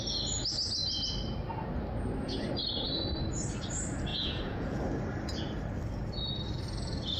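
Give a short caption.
Small birds chirping and singing.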